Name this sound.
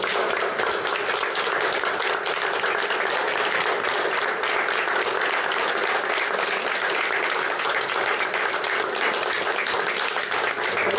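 applause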